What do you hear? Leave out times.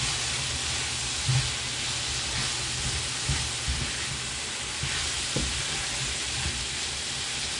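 Sliced smoked turkey sausage sizzling in a skillet, a steady frying hiss, as a spatula stirs it with a few light knocks against the pan. The sizzling is the liquid in the sausage cooking out.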